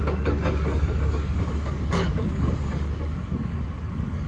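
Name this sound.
excavator engine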